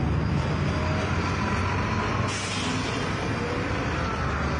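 Low, steady rumble of an idling truck engine, with a sharp hiss of released air from its air brakes lasting about half a second, about two and a half seconds in.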